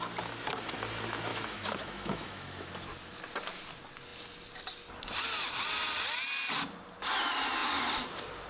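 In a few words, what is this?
drill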